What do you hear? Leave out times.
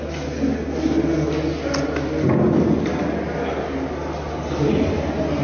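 Indistinct background voices.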